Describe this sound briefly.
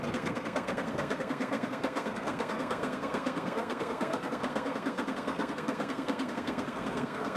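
Steam road locomotive on the move along a gravel track: a loud, steady clattering rumble of its running gear and wheels.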